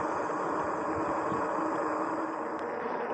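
Steady rushing of wind and tyre noise while riding a RadRover fat-tyre electric bike along a paved road.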